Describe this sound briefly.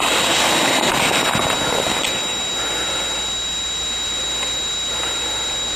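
Skis sliding over snow.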